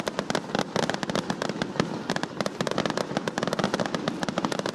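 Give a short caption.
Fireworks display: a dense, continuous barrage of rapid bangs and crackles from bursting shells.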